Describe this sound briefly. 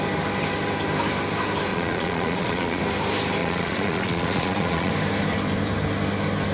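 Aquarium sump pumps humming steadily with water running and trickling in the sump around a biopellet reactor.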